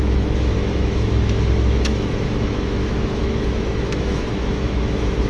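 Daikin non-inverter split air conditioner running: a steady hum and fan noise with a low rumble. A few faint clicks come from handling the wiring. The unit keeps running without tripping even with a faulty room-temperature thermistor connected.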